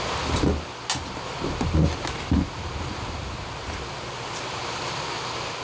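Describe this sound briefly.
Small 3D-printed plastic RC car chassis handled and set down on a wooden table.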